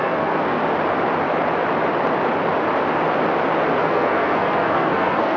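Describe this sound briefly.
Light aircraft in steady level cruise: the constant drone of its engine and propeller under a heavy rush of wind over the microphone, with one low steady hum that does not change.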